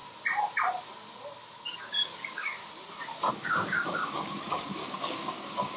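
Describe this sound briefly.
Live-steam scale model steam locomotive hissing.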